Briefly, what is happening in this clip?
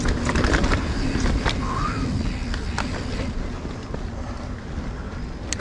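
Mountain bike rolling along a dirt singletrack: a steady noise of knobby tyres on packed dirt, with frequent short clicks and knocks from the bike as it rides over bumps.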